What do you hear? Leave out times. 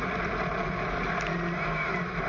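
Super saloon race car's V8 engine running hard at racing speed, heard from inside the cockpit, its pitch rising and falling repeatedly with the throttle through the turns.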